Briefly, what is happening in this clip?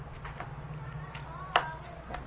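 Glue-based foam-bead slime squelching and crackling as it is kneaded by hand in a plastic bowl.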